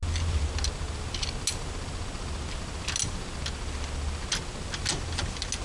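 Sharp metallic clicks and clinks of a slide hammer's puller being fitted into a Ford 8.8 rear axle tube against the wheel bearing, a handful of them scattered irregularly with three louder ones, over a low steady rumble.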